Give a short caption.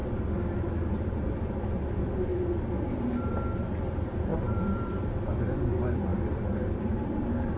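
Steady low rumble inside a JR 313 series electric train car, with passengers' voices faintly in the background.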